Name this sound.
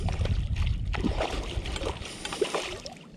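fish splash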